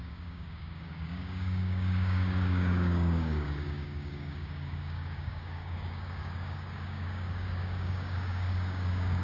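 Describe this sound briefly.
Car traffic on a wet road, with a steady hiss of tyres on the wet pavement.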